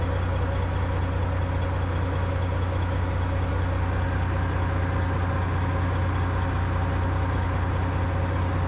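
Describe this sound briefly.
Semi-truck diesel engine idling: a steady low drone that holds level throughout.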